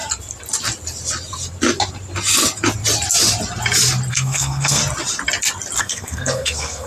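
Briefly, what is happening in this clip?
Close-up eating sounds: chewing and lip smacks made up of many short sharp clicks, with fingers working rice on a wooden plate.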